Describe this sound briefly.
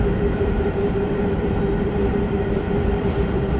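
A steady mechanical hum with a constant mid-pitched tone.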